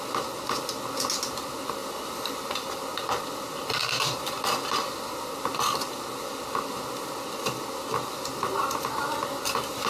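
Small clicks and rattles of plastic propellers being handled and pushed onto a racing drone's motor shafts, with a denser run of clicks about four seconds in and again near the end.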